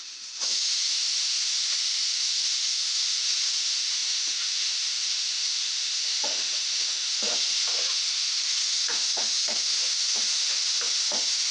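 Chopped wet snake gourd seeds tipped into hot mustard oil: a sudden loud sizzle less than half a second in, then steady frying hiss. From about halfway, a metal spatula scrapes and clicks against the pan as the seeds are stirred.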